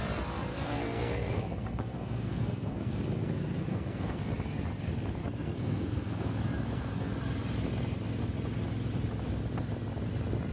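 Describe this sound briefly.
Motorcycle engines running steadily during a group ride.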